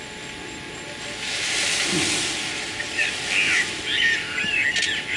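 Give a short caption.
A string of short, high chirping calls over outdoor ambience, after a brief rush of noise.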